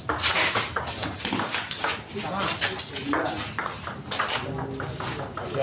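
Table tennis rally: a celluloid ping-pong ball clicking sharply off paddles and the table top, with players' and onlookers' voices over it.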